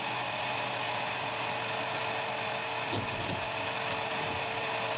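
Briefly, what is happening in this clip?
Vacuum cleaner running steadily with a high motor whine.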